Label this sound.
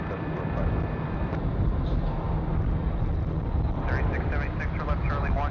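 jet airliner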